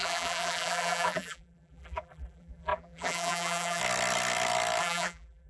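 Cordless Makita impact driver running in two bursts, about a second and a half and then two seconds long, its impact mechanism hammering as it drives screws. The first burst starts with a short rising whine as the motor spins up.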